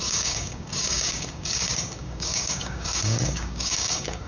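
Holga 120 camera's film-advance knob being turned by hand, its ratchet clicking in short bursts a little under a second apart. The exposed roll is being wound onto the take-up spool after the last of twelve frames.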